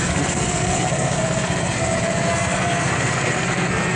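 Small go-kart engine running steadily as the kart drives on around the track, its drone easing off slightly as it goes.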